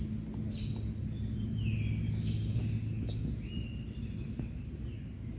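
Small birds chirping and calling at intervals, with a quick trill about four seconds in, over a steady low hum.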